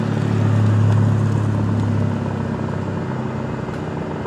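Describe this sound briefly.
A vehicle engine running at idle close by.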